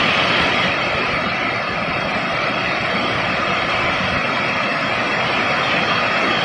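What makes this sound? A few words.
rain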